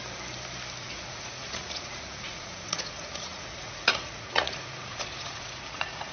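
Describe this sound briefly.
Pork pieces and sautéed tomato sizzling as they fry in oil in a pot.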